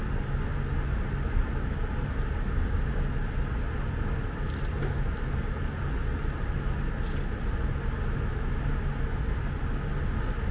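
Steady low background rumble, with a few faint clicks.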